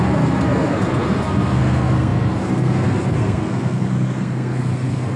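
Heavy tanker truck's engine running at low speed: a steady low hum over road noise, slowly fading.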